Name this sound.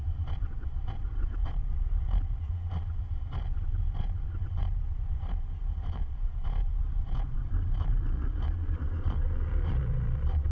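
rumble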